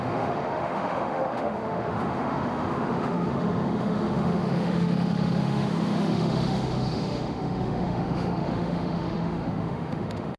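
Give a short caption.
Road traffic passing close by.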